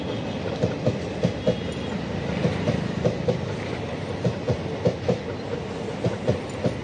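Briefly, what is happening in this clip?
Passenger train coaches passing at speed, their wheels clattering over rail joints in a steady clickety-clack.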